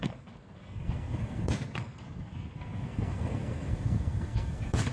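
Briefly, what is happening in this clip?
Aerial fireworks shells bursting one after another throughout.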